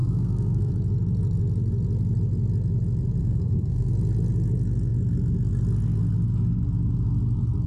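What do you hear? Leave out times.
C6 Corvette V8 running through a custom full 3-inch exhaust.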